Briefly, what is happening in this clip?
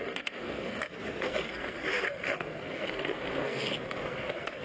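Skateboard wheels rolling over concrete.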